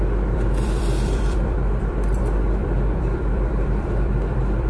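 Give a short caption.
Steady low hum with background noise.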